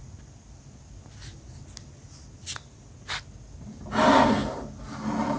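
A plastic Lego model being turned by hand on a table: two light clicks, then two scratchy rubbing passes as the brick-built feet slide across the tabletop.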